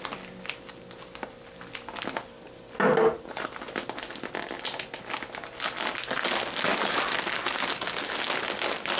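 White plastic poly mailer bag crinkling and rustling as it is handled and pulled open, the crinkling denser and louder in the second half. A single short, loud sound about two and a half seconds in.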